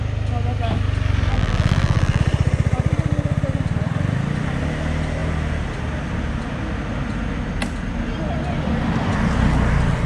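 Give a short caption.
Road vehicle engines running on a mountain road.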